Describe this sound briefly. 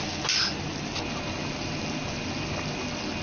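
Chicken pieces simmering in broth in a pan, a low steady bubbling.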